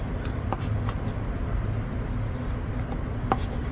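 Scratch-off lottery ticket being scratched with a chip-shaped scratcher tool: a light, steady scraping with a few small clicks, over a low steady hum.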